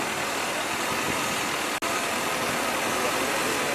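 A vehicle engine idling steadily under the steady hiss of a hose spraying water, with a brief dropout in the sound about two seconds in.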